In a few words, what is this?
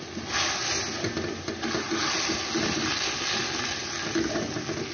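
stir-frying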